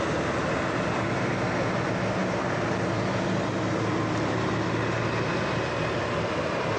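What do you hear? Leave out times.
Parked diesel semi trucks idling, a steady loud rumble with a faint steady hum on top.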